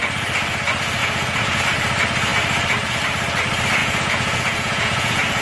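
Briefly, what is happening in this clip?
A 12 HP engine running steadily at a constant speed, driving an improvised steel-drum cement mixer.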